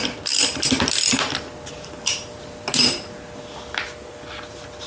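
Hand socket ratchet clicking in quick bursts as it turns a fitting on a dual-action air sander, followed by a few separate sharp clacks, the loudest about three seconds in.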